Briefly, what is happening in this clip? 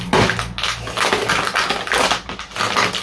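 Fingers picking and pressing at a cardboard advent calendar door to push it open.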